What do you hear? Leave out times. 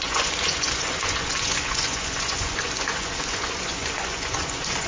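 Tempura-battered pieces deep-frying in hot oil, a dense crackling sizzle that gradually quietens.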